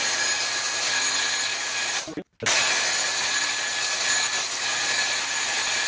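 Electric rotary polisher running steadily with a faint hum, its foam pad buffing compound on a painted steel panel. There is a brief break about two and a half seconds in, then it runs on.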